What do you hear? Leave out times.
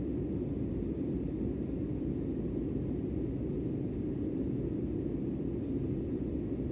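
Steady low noise of a jet airliner's engines and rushing air, heard inside the passenger cabin during the climb after takeoff.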